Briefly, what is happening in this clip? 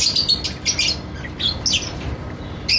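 A flock of lovebirds chattering.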